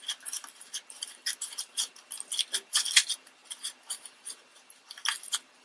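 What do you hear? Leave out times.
Crinkled momigami paper crackling and rustling as fingers press and pinch the layers of a glued paper flower into shape.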